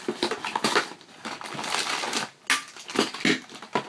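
Clear plastic toy packaging being crinkled and crackled by hands as it is worked open, with a few sharp plastic snaps in the second half.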